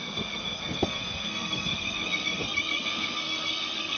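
South Western Railway Class 444 Desiro electric multiple unit pulling away, its traction equipment giving a steady multi-tone whine with fainter rising tones above, over a low rumble. A brief knock about a second in.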